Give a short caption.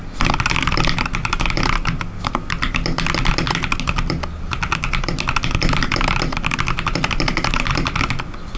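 Steady fast typing on a KBD67 Lite custom mechanical keyboard with Durock linear switches, cherry-profile keycaps and lubed stabilizers, damped by silicone between plate and PCB and foam in the case. It gives a deep, thocky stream of keystrokes with a few brief pauses.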